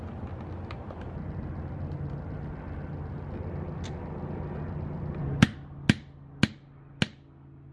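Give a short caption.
Hammer blows setting rivets through a leather strap on a leather tool pouch, rested on a brick.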